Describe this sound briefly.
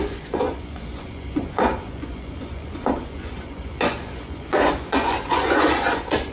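Slotted metal spoon stirring melting jaggery and milk in a large aluminium pot.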